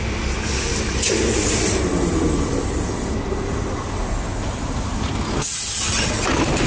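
Trolleybus standing at a stop with its doors open: a steady low rumble with a wavering tone for a couple of seconds, and two bursts of hiss, about half a second in and near the end.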